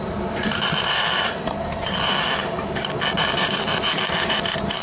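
Stick-welding arc crackling and sputtering on a steel frame tube, coming in short bursts that break off and restart, then turning to a choppy, rapid crackle from about three seconds in.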